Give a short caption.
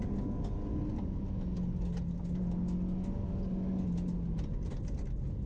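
Rally car engine heard from inside the cabin, driven hard on a gravel stage: its pitch climbs under acceleration and drops at each gear change or lift, over and over.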